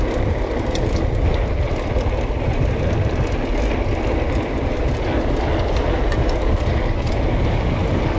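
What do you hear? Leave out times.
Mountain bike descending at speed: constant wind rumble on the action camera's microphone mixed with tyre noise on the trail, and frequent small clicks and rattles from the bike over the ground.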